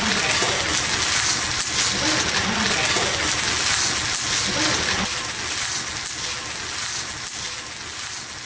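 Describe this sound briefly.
Bibimbap rice sizzling in a hot stone bowl (dolsot) as a spoon stirs it, with occasional clicks of the spoon against the stone.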